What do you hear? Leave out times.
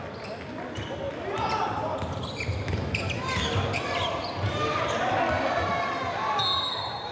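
A basketball dribbling and bouncing on a hardwood gym floor during play, among the voices of players and spectators echoing in a large gym.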